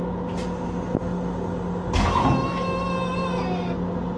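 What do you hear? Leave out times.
Steady low hum inside the restroom of an MTA Long Island Rail Road M7 electric railcar.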